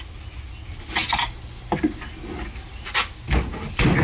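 Screwdrivers prying at the ground-through old wear ring inside a Sea-Doo 140 mm jet pump housing, steel tool tips knocking and scraping against the ring and housing. A few short clanks come separately, with a louder cluster near the end.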